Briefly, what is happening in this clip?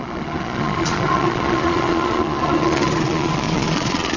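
Diesel-electric locomotive and passenger coaches running through a station without stopping.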